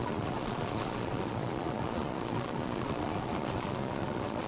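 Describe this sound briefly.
Isuzu Giga dump truck's diesel engine running steadily as it travels a rough dirt road.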